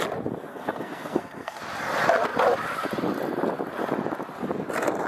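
Skateboard wheels rolling and carving across a concrete skate bowl, a continuous rumble with small clicks, with wind buffeting the microphone in short gusts near the start and near the end.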